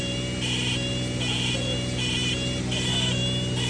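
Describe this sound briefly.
Steady drone of the Cessna 310R's piston engine heard inside the cabin.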